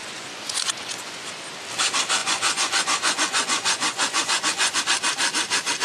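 Folding hand saw cutting through a forked wooden branch in quick, even back-and-forth strokes, about five a second, starting about two seconds in. There are a couple of light knocks just before.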